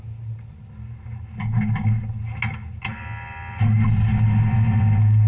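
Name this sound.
race truck engine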